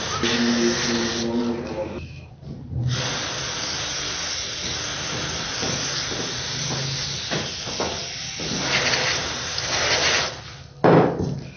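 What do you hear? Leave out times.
Aerosol spray can with an extension straw hissing in two long sprays.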